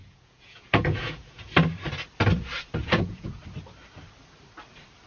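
A person clambering up into an attic. A sharp click comes first, then about a second in four short, heavy bursts of effort and scuffing follow, roughly a second apart. These fade to faint rustling.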